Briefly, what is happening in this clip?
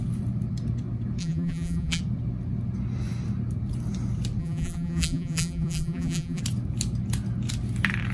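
Screwdriver backing out the small screws of a Civivi Fracture slip-joint pocket knife: a run of small, sharp metal clicks and ticks, bunched at times, over a steady low hum.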